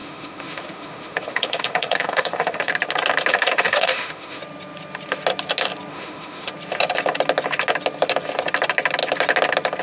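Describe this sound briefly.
Hot plastic-welding iron's metal tip scraping and rattling over the polyethylene tank surface and embedded mesh.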